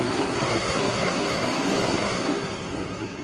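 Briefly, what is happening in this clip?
Neabot NoMo Q11 self-emptying base station's suction motor running steadily as it draws dust out of the docked robot vacuum's bin.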